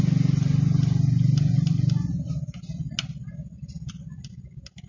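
Motorcycle engine idling with an even pulse, then shut off and running down to a stop about two seconds in, its beats spreading apart as it dies. A few light metallic clicks follow.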